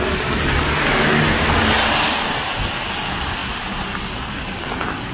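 A car driving past: its tyre and engine noise swells to a peak about one and a half seconds in and then fades away, over a steady low rumble of street traffic.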